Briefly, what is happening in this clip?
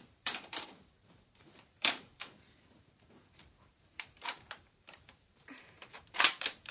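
Sharp plastic clacks and snaps of a toy Nerf blaster being handled and worked, with three louder knocks standing out among lighter rattling clicks.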